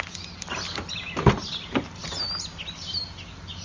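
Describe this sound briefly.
Small birds chirping, with a low steady hum underneath. A few sharp knocks from the car's doors being handled.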